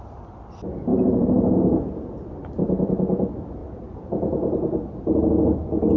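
A low, pitched droning hum of unknown origin. It sets in about a second in and comes in bursts of about a second each, and the last burst is held.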